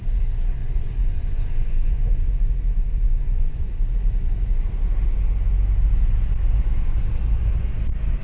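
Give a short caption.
Steady low rumble of a moving car, engine and road noise, heard from inside the car.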